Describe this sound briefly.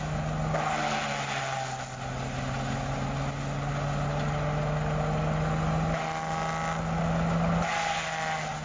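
Tractor-driven shredder cum pulverizer running steadily as coconut fronds are fed in, with crackling as the fronds are chopped.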